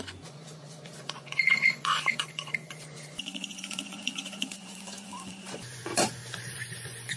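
Frying-pan cooking sounds: sharp clinks and taps against the pan, then a wooden spatula scraping and stirring sliced garlic and chili in oil, with one sharp knock past the middle.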